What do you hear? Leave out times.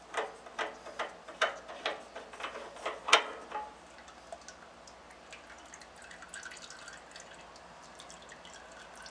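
Motor oil dripping from the oil filter of a Tecumseh Enduro overhead-valve mower engine into a catch container as the filter is loosened.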